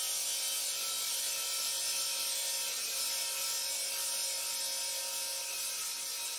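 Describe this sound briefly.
Water-cooled diamond-blade wet saw cutting through a block of laminated glass sheets.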